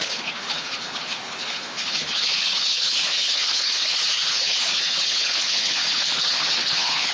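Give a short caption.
Construction machinery running steadily during a concrete pour: the engine driving the skip hoist that lifts concrete up the tower.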